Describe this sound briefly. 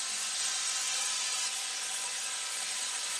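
Steady hiss of compressed air rushing through a blow-gun nozzle into an exercise ball, fed by a homemade air compressor built from an old refrigerator compressor.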